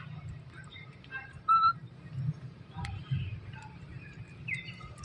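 Scattered short, high animal chirps and squeaks, one falling in pitch about four and a half seconds in, over a steady low rumble, with a brief rustle at the start.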